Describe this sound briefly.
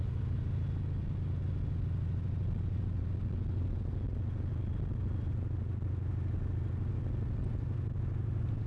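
Float plane engine drone heard from inside the cabin.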